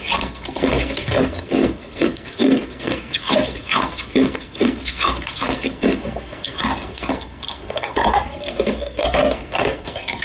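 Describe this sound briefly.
Thin ice cubes being crunched between the teeth and clinking against each other in a glass bowl as they are picked out by hand: a fast, unbroken run of sharp cracks and clinks.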